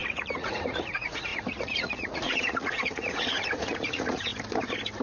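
A flock of about 2½-week-old Cornish Cross broiler chicks peeping: many short, high chirps overlapping one another, with scattered light knocks.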